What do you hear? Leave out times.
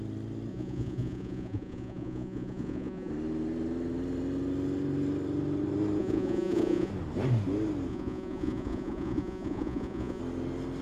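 1975 Honda CB750Four K6's air-cooled inline-four engine running as the motorcycle is ridden on the road.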